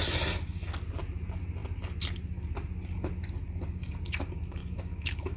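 Close-up mouth sounds of a person eating boiled goat feet by hand: biting and chewing the meat and cartilage, with a short noisy burst soon after the start and a few sharp clicks of lips and teeth. A steady low hum runs underneath.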